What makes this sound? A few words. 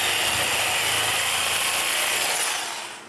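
jigsaw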